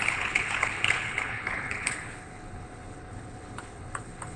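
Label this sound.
table tennis ball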